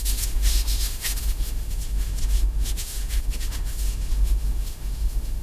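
Quick, irregular rubbing strokes in a run of short hissing sweeps, over a steady low electrical hum.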